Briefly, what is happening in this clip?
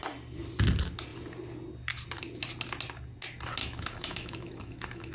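Irregular small clicks and taps of tweezers and fingers handling a plastic toy housing and its wires, over a low steady hum.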